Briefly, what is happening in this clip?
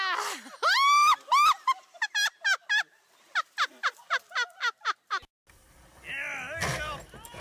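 Onlookers shrieking with high, swooping voices.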